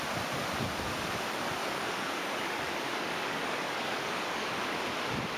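Water of the Charles River pouring over the South Natick waterfall, a steady rushing of falling and foaming water.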